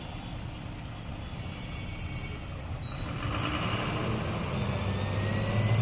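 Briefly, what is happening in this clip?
Heavy road vehicle running.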